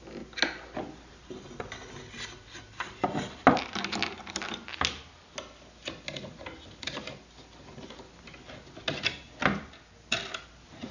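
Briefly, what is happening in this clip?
Aluminium bars and screws of a SOSS 218 router-guide jig being assembled on a wooden bench: a screwdriver turning a screw, metal parts sliding, clinking and knocking, with scattered irregular taps and clicks.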